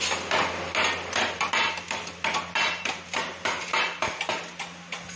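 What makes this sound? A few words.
metal striking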